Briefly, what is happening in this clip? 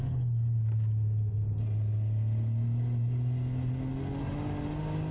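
Toyota GR Yaris's turbocharged three-cylinder engine heard from inside the cabin, pulling hard in third gear.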